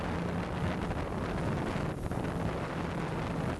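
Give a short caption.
Wind buffeting the microphone of a GoPro on a flying DJI Phantom 2 quadcopter, over the steady low hum of its propellers.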